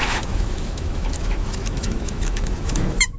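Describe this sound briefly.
A toy poodle puppy tussling with a plush toy on a wooden deck: rustling and scuffling, many small clicks and a few short high squeaks, over a steady low rumble.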